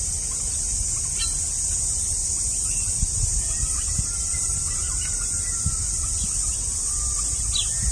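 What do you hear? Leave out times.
Steady high-pitched insect chorus.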